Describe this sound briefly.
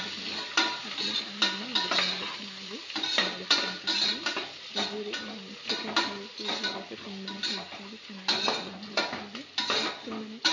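Sliced onions and green chillies frying in oil and butter in an aluminium pressure cooker, sizzling, while a metal slotted spatula scrapes and clinks against the pot in repeated strokes.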